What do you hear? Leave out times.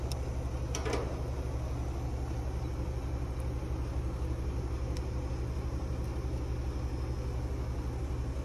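2 CFM cordless vacuum pump running steadily with a low hum, pulling a vacuum on a newly installed AC condenser's refrigerant lines.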